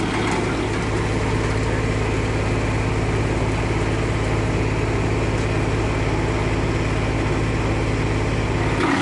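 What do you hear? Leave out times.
Tractor engine driving a PTO-powered wood chipper.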